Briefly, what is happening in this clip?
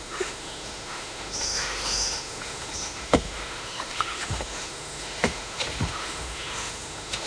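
Water splashing as a large pirarucu (arapaima) is hauled over the gunwale of a wooden dugout canoe.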